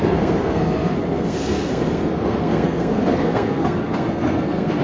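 R46 subway train pulling out of the station and running away down the tunnel: a loud, steady rumble of wheels on rail with clicking over the rail joints and a short hiss about one and a half seconds in.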